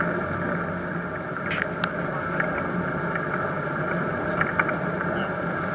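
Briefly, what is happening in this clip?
Steady rolling noise of a bicycle riding on a wet asphalt cycle path, picked up by a bike-mounted camera.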